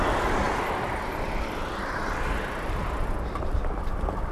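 Wind rushing over the camera microphone and the fat tyres of a Super73 RX electric fatbike rolling while riding at speed: a steady noisy rush with no engine note.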